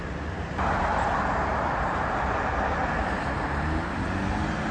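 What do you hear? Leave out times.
Road traffic passing on a multi-lane road.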